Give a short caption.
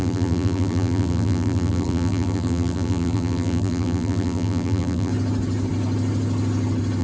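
Ford 351 Windsor V8 breathing through open shorty headers with no exhaust pipes, started cold for the first time.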